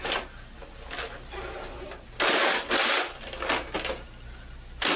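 Handling noise from a large plastic Nerf blaster with a bipod fitted, being swung around: a light rustle with two loud scraping bursts about midway and a shorter one near the end.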